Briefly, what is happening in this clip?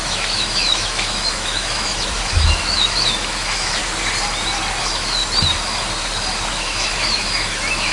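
Forest ambience: small birds chirping over a steady background hiss and a low hum.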